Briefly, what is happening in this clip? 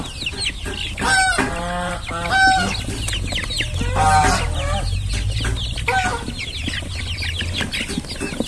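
A flock of young chickens clucking and peeping as they peck at feed, short calls overlapping and repeating all through.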